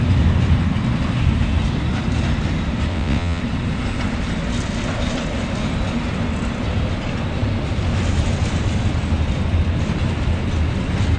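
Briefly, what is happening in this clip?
Freight train of container wagons rolling past close by: a steady rumble of wagons and wheels on the rails.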